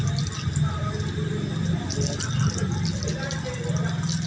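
Rice and runny dal being mixed by hand: soft wet squelches and many small sticky clicks, over a steady low hum.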